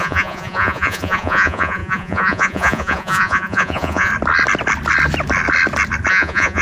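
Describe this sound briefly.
Several ducks quacking in rapid, overlapping calls with no break, as hungry birds do when begging for food.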